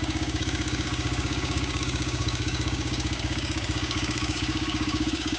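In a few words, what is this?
dirt bike engine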